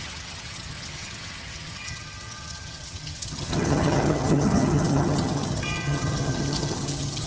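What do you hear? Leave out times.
Steady rain falling.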